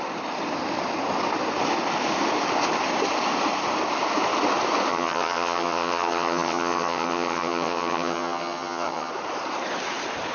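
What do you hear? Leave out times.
Small waves washing in the harbour.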